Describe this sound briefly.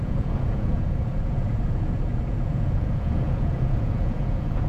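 Steady low rumble of a car being driven on a snow-covered road, heard from inside the cabin: engine and tyre noise.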